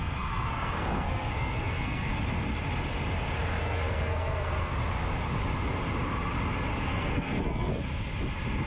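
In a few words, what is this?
wind noise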